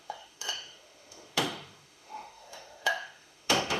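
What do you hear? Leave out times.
Kitchenware clinking and knocking.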